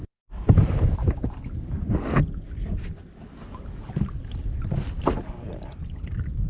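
A plastic kayak being handled among marsh reeds: irregular knocks and scrapes of the paddle and a PVC-framed net against the hull, with water sloshing, over a low wind rumble on the microphone. The sound drops out briefly just after the start.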